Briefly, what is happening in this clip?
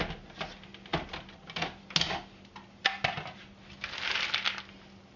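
Food processor pulsed in short bursts, chopping fresh cranberries, with clicks and rattles of hard whole berries dropping into the plastic bowl through the feed tube.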